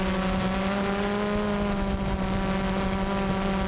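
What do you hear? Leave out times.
DJI Phantom quadcopter's electric motors and propellers heard close up from its onboard camera: a loud, steady buzzing hum whose pitch drifts up and down a little as the drone holds and shifts position.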